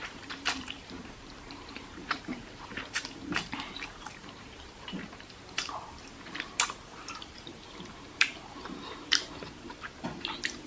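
Close-miked eating: a person chewing mouthfuls of spicy instant noodles, with irregular wet mouth smacks and clicks.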